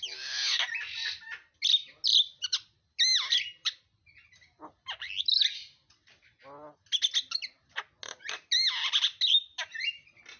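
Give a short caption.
Javan myna singing at close range: fast runs of varied chattering and whistled notes, in phrases broken by short pauses.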